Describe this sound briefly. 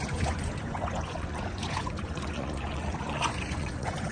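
Paddling a small boat on the sea: water splashing and trickling off the paddle strokes, over a steady low rumble.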